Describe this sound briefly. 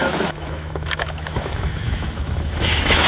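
Wind rumbling on the camera microphone.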